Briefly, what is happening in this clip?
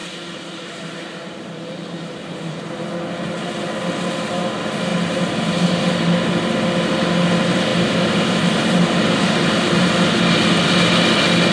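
John Deere 4455 tractor's six-cylinder diesel working under load, driving a John Deere 3975 pull-type forage harvester through the PTO as it chops two rows of corn.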